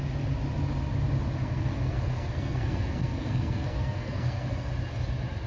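Passenger train running past on the railway line, a steady low rumble.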